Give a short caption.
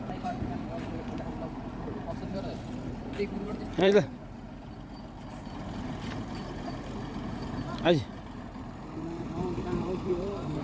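Road ambience with a vehicle engine running and faint voices.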